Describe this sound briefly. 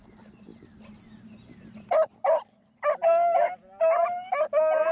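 Beagles giving tongue on a rabbit's scent line.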